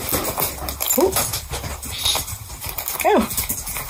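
Two short voiced exclamations, "ooh" and "oh", over faint rustling and small clicks of a wool anorak's zip and neck fastening being worked by hand.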